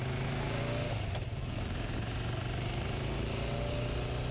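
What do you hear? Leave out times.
Kawasaki Vulcan 500 motorcycle's parallel-twin engine running under way.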